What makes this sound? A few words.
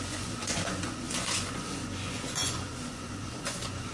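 spoon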